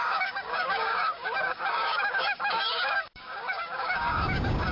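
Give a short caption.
Goose honking.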